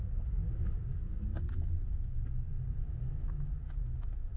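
A few light clicks and taps of an iPad Pro 10.5's screen and aluminium housing being handled and fitted together during reassembly, the sharpest near the end, over a steady low room hum.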